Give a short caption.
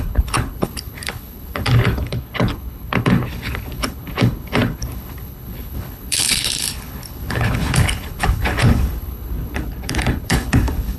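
Small scattered clicks and taps of a screwdriver on screws and of plastic laptop parts and cable connectors being handled while the motherboard is freed.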